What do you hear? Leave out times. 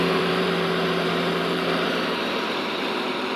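Komatsu D50 crawler bulldozer's diesel engine running.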